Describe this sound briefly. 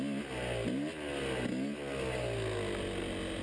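A 2005 Yamaha YZ250's two-stroke single-cylinder engine, heard from on board while riding, revving up and dropping back over and over under throttle and gear changes.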